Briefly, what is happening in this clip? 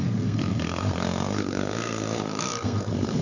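Motorcycle engine running, its pitch rising and falling as it revs.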